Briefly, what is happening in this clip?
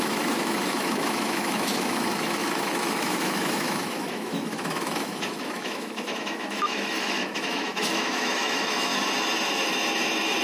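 Mahindra 585 DI tractor's four-cylinder diesel engine running steadily while it works the hydraulic tipper of its trolley, the raised bed coming back down.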